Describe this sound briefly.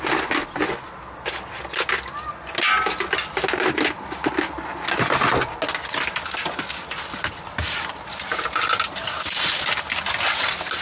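Irregular clicks, knocks and clatter of objects being handled, coming in quick, uneven succession with a few louder knocks.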